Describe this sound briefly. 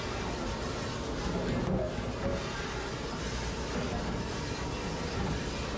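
Steady, loud rushing hiss of water and machinery in a commercial dish pit, with scattered clinks and knocks of dishes and steel pans.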